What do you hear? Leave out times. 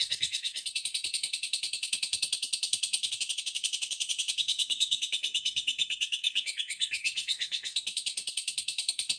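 Masked lovebird giving a long ngekek.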